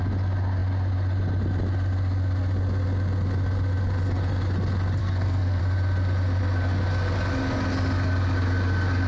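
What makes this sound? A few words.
diesel locomotive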